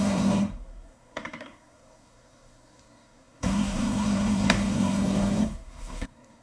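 Delonghi Dinamica Plus superautomatic espresso machine's vibration pump pulsing water through the coffee to brew a 'long'. A steady buzzing hum stops about half a second in, comes back for about two seconds around three seconds in, and starts again near the end, with small clicks between the pulses.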